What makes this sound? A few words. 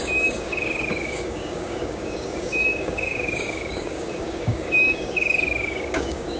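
bird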